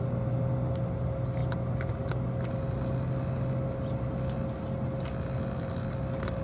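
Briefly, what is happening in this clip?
Steady mechanical drone: a constant low hum with a steady higher tone above it, like an engine or machine running without change.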